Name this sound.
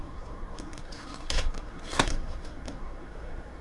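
card pack wrapper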